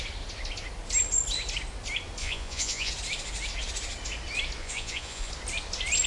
Morasko, road towards the nature reserve - birds and helicopter
some intense bird activity, helicopter flies by, runner on the path (roland r-07)
wielkopolskie, Polska, 19 September, 09:05